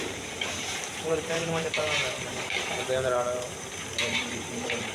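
Metal ladle stirring chicken curry in a large metal pot, with the contents sizzling and several sharp clinks of the ladle against the pot.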